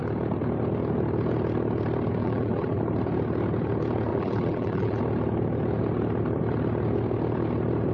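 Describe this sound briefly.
P-51 Mustang fighter's liquid-cooled V-12 piston engine running with its propeller turning.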